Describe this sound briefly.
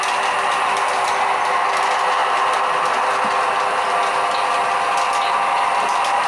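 Model freight train running along the track: a steady whirring with faint, irregular clicking.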